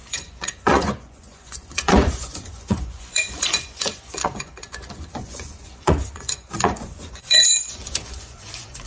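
Scattered knocks, clicks and clinks of metal parts and a wrench being handled while a loosened hydraulic suspension accumulator and its hard line are worked free. The loudest knock comes about one and a half seconds in, and a short ringing metallic clink comes about three quarters of the way through.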